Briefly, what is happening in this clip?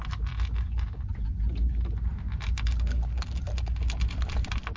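Light, irregular clicks and taps over a steady low rumble.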